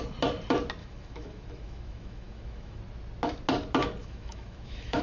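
Sharp taps of a carving chisel cutting into walnut: three quick taps, a pause, three more, then two near the end.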